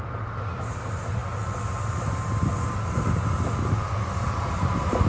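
Freightliner Class 70 diesel locomotive approaching, its engine note growing steadily louder as it nears, with a steady high whine over the low engine sound.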